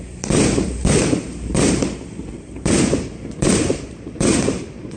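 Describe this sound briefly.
Evolution Fireworks 'Endurance' multi-shot firework cake firing a steady string of shots, each a sharp bang with a fading tail.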